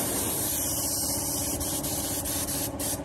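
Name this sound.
spray gun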